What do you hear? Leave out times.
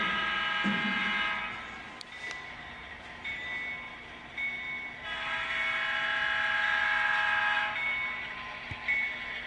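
Model Southern Pacific diesel locomotive's onboard sound system blowing its horn in the grade-crossing pattern: long, long, short, long.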